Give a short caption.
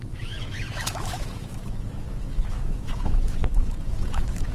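Wind buffeting the microphone, with water splashing several times as a hooked red drum thrashes at the surface beside a kayak.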